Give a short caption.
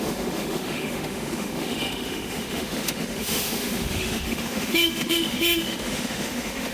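City street traffic: a steady hum of passing cars and motorbikes.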